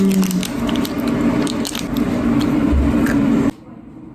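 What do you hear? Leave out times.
A candy being eaten: crackling wrapper and crunchy biting and chewing close to the microphone.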